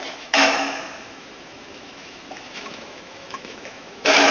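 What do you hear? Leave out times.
Empty hand pallet truck being pushed and turned on a concrete floor: scattered clicks and rattles.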